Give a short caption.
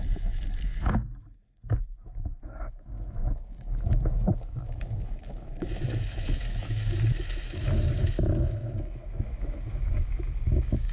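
Underwater ambient noise picked up by a camera on a speargun: a steady hiss with a low rumble, with a few small knocks.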